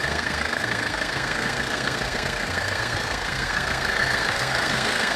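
Toyota Auris engine running at idle as the car creeps slowly forward, growing a little louder near the end as it draws close.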